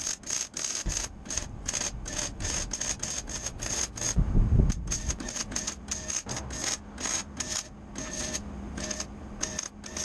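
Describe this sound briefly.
MIG welding: the arc of a Miller Millermatic wire-feed welder crackling and sputtering in quick, short pulses as steel framing is welded, with brief pauses between beads.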